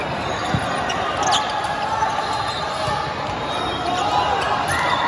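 Volleyball rally in a large, echoing hall: the ball struck sharply about half a second in and again about one and a half seconds in, with sneakers squeaking on the court floor. Voices and chatter run throughout.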